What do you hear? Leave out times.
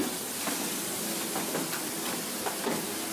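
Scattered light clicks and knocks.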